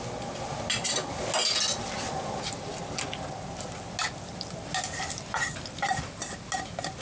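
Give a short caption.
Canned tuna, chopped shiso and grated daikon with egg yolk being stirred in a glass bowl: soft wet mixing noise with many short clicks and clinks of the utensils against the glass.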